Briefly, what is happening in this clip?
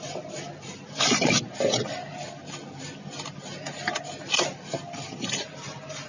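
Handling noises.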